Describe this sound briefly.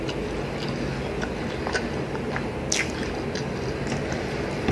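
Close-up chewing and small wet mouth clicks of a person eating rice and curry, over a steady low hum.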